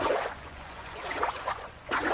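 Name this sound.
water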